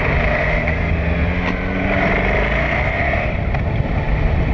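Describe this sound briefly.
KTM 990 SMR supermoto's V-twin engine heard from on board at track speed, revs rising and falling through corners and gear changes, with brief breaks at the shifts.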